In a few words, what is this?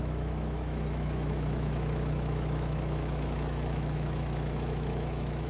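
sawmill engine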